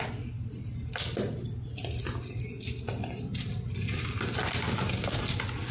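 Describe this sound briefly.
Hands crushing and crumbling dry, crunchy powder blocks, some made with cornstarch: a continuous crackling crunch with many sharp snaps, broken by a few short pauses.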